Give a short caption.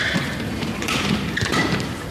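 Badminton rally.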